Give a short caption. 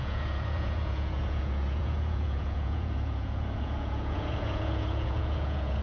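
Komatsu PC450LC-7 hydraulic excavator's six-cylinder diesel engine running steadily as the boom, arm and bucket are worked, with faint rising and falling hydraulic whines.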